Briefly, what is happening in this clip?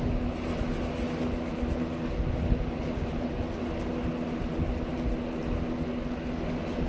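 Mechanical pencil scratching on sketchbook paper in rapid shading strokes, over a steady background hum.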